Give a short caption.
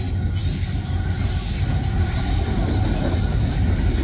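A Norfolk Southern freight locomotive's multi-tone horn sounds the grade-crossing signal, long, long, short, long, over the low rumble of the approaching diesels.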